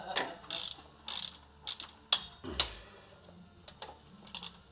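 Hand socket ratchet clicking while loosening the transmission pan bolts: a series of sharp clicks in short, irregular runs.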